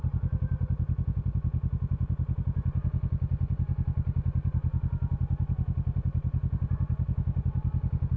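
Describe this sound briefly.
Kawasaki Ninja 650's parallel-twin engine heard from the rider's helmet.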